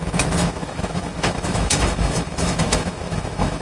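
Light, scattered clicks and taps of a paper piercing tool and fingers handling paper while glue dots are picked off their backing and pressed down, with one sharper click about two seconds in.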